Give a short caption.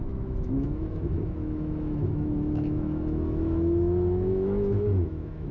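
Ferrari 488 Spider's twin-turbo V8 heard from inside the cabin.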